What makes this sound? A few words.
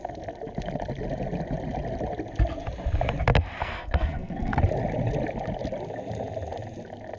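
scuba bubbles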